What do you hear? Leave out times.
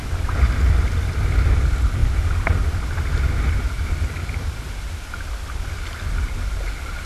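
A kayak being paddled on a moving river, heard through a small action-camera microphone. A steady low rumble of water and wind on the mic runs under paddle strokes, with a few light knocks.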